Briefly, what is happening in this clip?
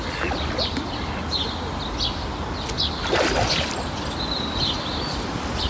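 Small birds chirping and singing continuously in quick high notes, over a steady background hiss of open-air ambience.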